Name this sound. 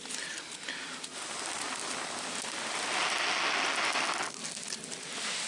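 blowing on tinder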